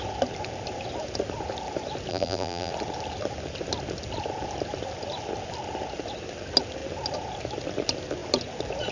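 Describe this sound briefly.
A steady crackling, rushing noise.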